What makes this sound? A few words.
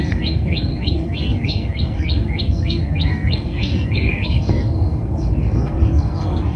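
bird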